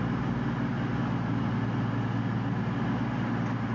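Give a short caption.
Underfloor Cummins diesel engines of a CrossCountry Voyager multiple unit idling steadily.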